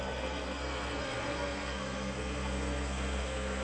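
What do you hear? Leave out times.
Aston Martin DBS's V12 engine running at low revs as the car creeps past at walking pace, a steady low exhaust note.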